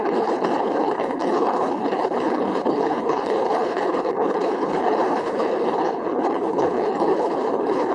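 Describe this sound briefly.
Steady rushing noise with a faint hum of several steady tones running through it, unchanging throughout.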